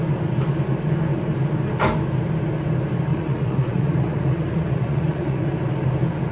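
Aicook air fryer oven running with a steady low hum while it preheats. One sharp clack about one and a half seconds in.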